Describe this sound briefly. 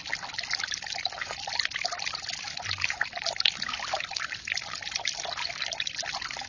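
Small stream of water trickling steadily.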